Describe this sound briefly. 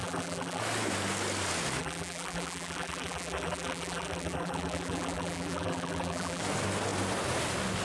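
Small waves breaking and washing up a sandy beach in a steady rush of surf, with wind on the microphone.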